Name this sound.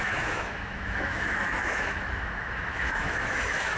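waves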